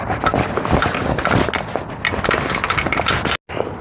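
Canvas carrying bag with a metal tripod inside being handled: fabric rustling and scraping with scattered clicks and knocks. The sound drops out for a moment near the end.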